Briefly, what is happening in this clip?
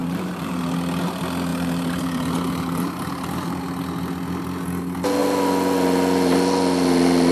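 Diesel engine of a JCB backhoe loader running while its arm digs soil and loads it into a tractor trolley.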